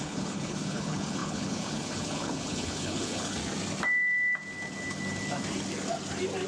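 Mine shaft cage moving down the shaft: a steady rushing noise of travel and falling water over a low hum. About halfway through, a short loud high beep sounds once and fades.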